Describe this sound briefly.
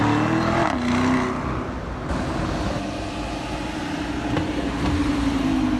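Sports car engine accelerating hard, its note rising and falling several times as the revs climb and drop.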